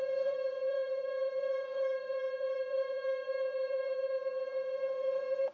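A single long, loud air-horn blast held at one steady pitch, cutting off abruptly just before the end.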